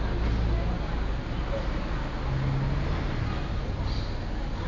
New Taipei City Art Center, Banqiao Dist. - In the hall outside the library
In the hall outside the library, Children were playing, Traffic Sound, birds sound